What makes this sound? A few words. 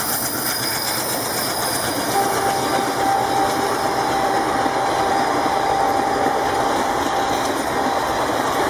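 diesel locomotive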